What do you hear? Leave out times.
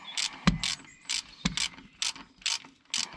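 Socket ratchet wrench clicking as the flanged nut is run down onto the battery cable terminal of a tractor starter motor.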